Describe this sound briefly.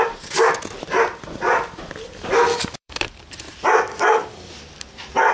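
Dog barking over and over in runs of quick, sharp barks.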